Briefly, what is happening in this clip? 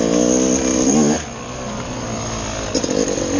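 Dirt bike engine revving up and down as the rider works the throttle, its pitch rising and falling.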